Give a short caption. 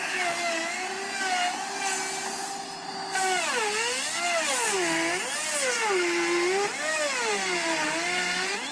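A DeWalt compact router runs steadily while cutting a profile into an MDF panel along a jig.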